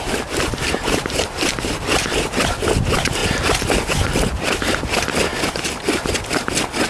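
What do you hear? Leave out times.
Bow drill being worked: a wooden spindle spun back and forth by a cord bow, grinding in its hollow in a tinder-fungus hearth, giving a steady, dense dry scraping. It is the friction stage of making fire, heating the hearth toward an ember.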